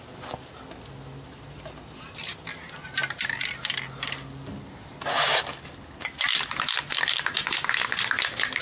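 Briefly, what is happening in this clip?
Aerosol spray-paint can spraying in bursts.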